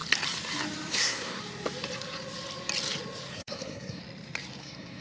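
Metal ladle stirring a thick sauce in a steel wok, scraping the pan with a few sharp clinks of metal on metal.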